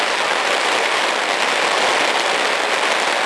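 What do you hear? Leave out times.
Steady rain falling, an even hiss of drops hitting the ground and nearby surfaces.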